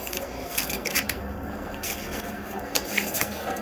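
Paper being handled and worked by hand: a few short, crisp paper sounds, grouped about a second in and again near three seconds.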